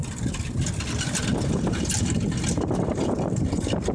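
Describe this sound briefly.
Motor vehicle driving along a road: engine and road noise, a loud steady rumble.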